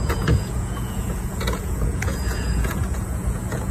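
Boat livewell pump running, very quiet: a faint, steady low hum, with a soft knock about half a second in.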